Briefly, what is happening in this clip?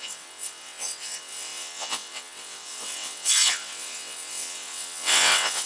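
Small handling noises at an ice-fishing hole: scattered faint clicks, scrapes and rustles of tackle and winter clothing.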